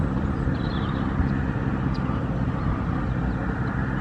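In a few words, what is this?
motor hum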